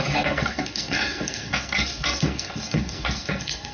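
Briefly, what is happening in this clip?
Steel parts clinking and tapping as a bearing carrier, a bearing and a socket are set up between the soft jaws of a bench vise.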